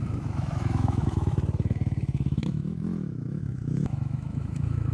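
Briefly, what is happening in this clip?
Off-road dirt bike engine revving on a dirt track, the revs rising and falling over and over as the rider works the throttle and gears.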